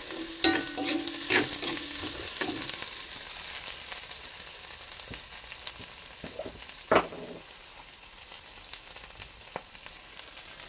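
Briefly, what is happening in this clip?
Sliced onions and small dried fish sizzling in hot oil in a karahi, with a metal spatula scraping and clicking against the pan as they are stirred.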